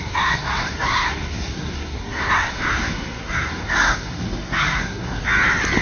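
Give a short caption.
Crows cawing over and over, many short calls in quick runs, over a steady low outdoor rumble.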